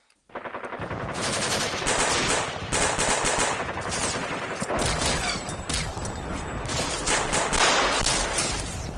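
Sustained automatic rifle fire from several guns at once, the shots overlapping into a continuous volley. It breaks in suddenly about half a second in, after a brief hush.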